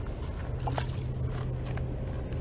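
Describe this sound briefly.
Shimano Curado baitcasting reel being cranked to retrieve a hooked bass.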